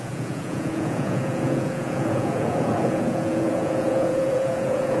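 Steady hiss and hum of an old television news broadcast's audio feed, with a faint steady tone running under it.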